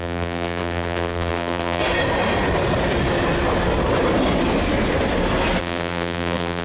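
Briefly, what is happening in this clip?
A CN grain train's cars rolling past in a steady rumble, with high-pitched steel wheel squeal that comes and goes several times.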